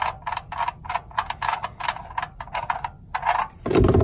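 Steel drain plug being spun by hand out of a Ford 3000 tractor's oil pan, its threads scraping in short, irregular bursts about four a second. Near the end the plug comes free with a sudden loud burst as the old oil starts to gush out.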